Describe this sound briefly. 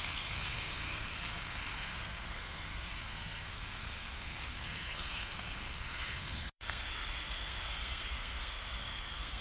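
Outdoor ambience.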